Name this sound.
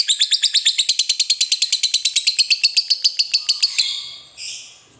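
lovebird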